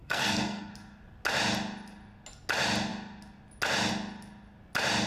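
Five shots from a 9mm Ruger PC Carbine with a two-port compensator, fired at a slow, even pace of about one a second. Each shot rings on and fades over about a second in the echoing indoor range.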